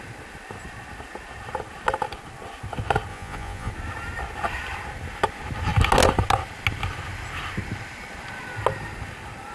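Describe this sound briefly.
Wind rushing over an action camera's microphone during a tandem paraglider flight, with sharp knocks from the camera mount now and then.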